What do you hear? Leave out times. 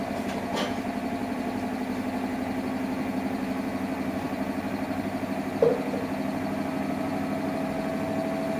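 Samsung Eco Bubble washing machine running through its wash.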